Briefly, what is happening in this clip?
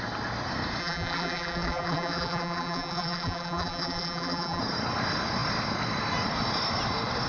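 Helicopter running steadily: a constant loud rush of turbine and rotor noise with a thin, steady high whine over it.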